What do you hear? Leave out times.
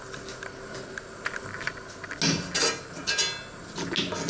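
Metal knife blade knocking and scraping against a black steel frying pan while it pushes a block of butter among halved radishes.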